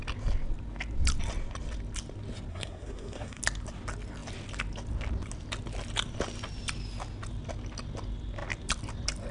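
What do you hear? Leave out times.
Crunchy biting and chewing of a dry mix of crisp fried shards and shredded vegetables, eaten by hand.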